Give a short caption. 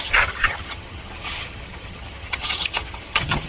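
Pages of a paperback book being turned by hand one after another: short papery rustles and swishes, about a dozen at uneven intervals.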